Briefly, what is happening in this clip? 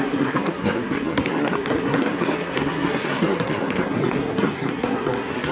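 Fireworks going off in a continuous crackling barrage of many rapid small pops, with no single loud bang.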